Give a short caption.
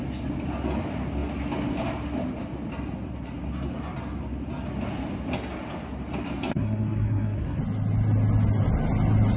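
Heavy diesel engine of an armoured bulldozer running under load, with scattered clatter and crashes of debris.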